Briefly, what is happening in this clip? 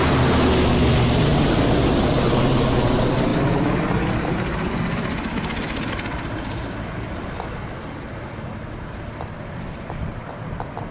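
A formation of military helicopters, including a Westland Sea King, flying low straight overhead.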